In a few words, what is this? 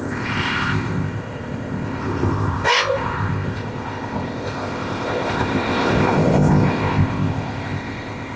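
railcar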